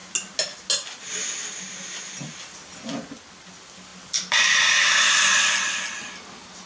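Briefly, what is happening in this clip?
Eating at a table: a metal fork now and then clicks against a ceramic plate and bowl, with soft chewing noises in between.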